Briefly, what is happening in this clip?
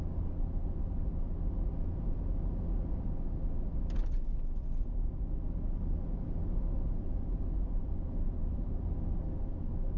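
Steady low rumble of a car driving at road speed, heard from inside the cabin: engine drone and tyre noise.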